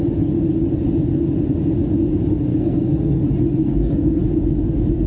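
Steady low roar of a Boeing 737's engines and airflow, heard inside the passenger cabin while the plane descends to land.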